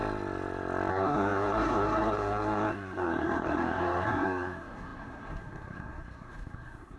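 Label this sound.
motorcycle engine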